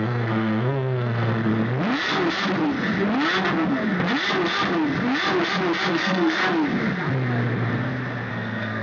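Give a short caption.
Lexus LFA's V10 revving while standing still.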